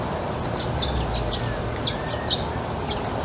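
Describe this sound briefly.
Small finches chirping.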